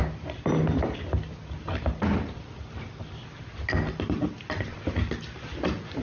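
Irregular metal clicks and clanks of a handheld can opener worked on a can of pumpkin purée, with the strongest knocks about a half, two and three and a half seconds in. The opener cuts poorly and the lid is only partly open.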